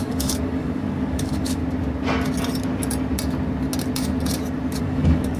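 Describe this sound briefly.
Light metallic clicks and clinks of small watchmaker's tools and parts being handled on the bench, scattered irregularly, over a steady low hum.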